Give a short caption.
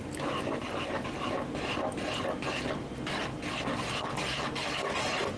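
Metal spoon stirring and scraping through wet flour in a mixing bowl.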